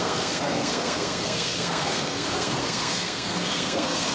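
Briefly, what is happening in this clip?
Steam tank locomotives hissing steadily at close range.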